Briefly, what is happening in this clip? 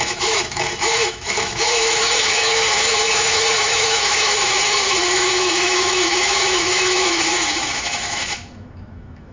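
Clockwork spring mechanism of a tinplate swinging-canoe ride toy.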